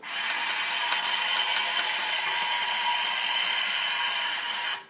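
Ador automatic chicken coop door's small electric motor whirring steadily as its sprocket drives the door closed. It runs for about five seconds and stops abruptly when the door is shut.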